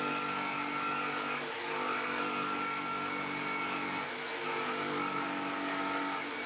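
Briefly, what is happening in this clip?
A few light taps.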